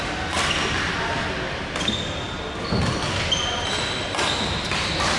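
Badminton rally: racket strikes on the shuttlecock, heard as sharp hits every second or so, with short high squeaks of shoes on the wooden court floor in between.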